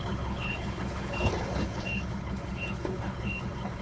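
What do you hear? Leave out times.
Diesel engines of a Komatsu D20A bulldozer and a dump truck running under work.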